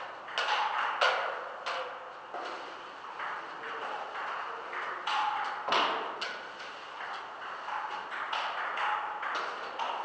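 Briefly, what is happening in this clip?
Table tennis rally: a ping-pong ball clicking off paddles and bouncing on the table in quick, irregular succession.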